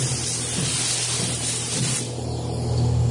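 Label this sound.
spray gun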